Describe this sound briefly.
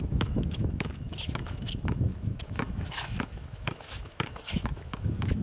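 A basketball bouncing on an outdoor asphalt court as a player dribbles and backs down a defender, with shoes scuffing and stepping on the asphalt; a run of sharp, irregular knocks.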